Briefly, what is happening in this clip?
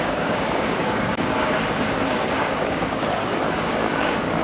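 Firefighting helicopters, a Bell Huey-type and a Eurocopter Dauphin, hovering low while filling through a snorkel hose dipped in a pond: steady rotor and turbine noise.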